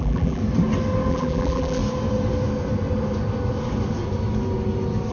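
Electric train running along the rails while braking, with a steady rumble. Its traction motors whine in a few steady tones that slowly fall in pitch as it slows.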